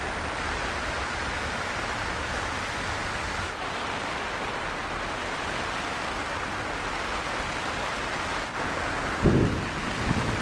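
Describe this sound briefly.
Heavy rain falling as a steady, loud hiss.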